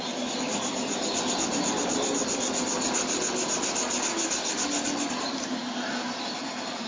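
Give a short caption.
Pink coloured pencil scratching back and forth on paper while colouring in a small area.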